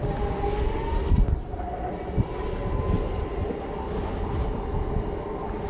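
Electric-assist bike's motor whining in several steady tones, one rising slowly in pitch about half a second in, over the low rumble of tyres on the paved path. A knock about one and a half seconds in.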